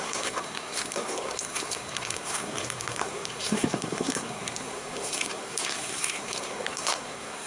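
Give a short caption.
Soft, creamy green slime with Orbeez in it being squeezed and stretched by hand, making irregular sticky clicks and wet squelches.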